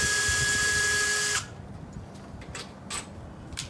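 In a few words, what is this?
cordless drill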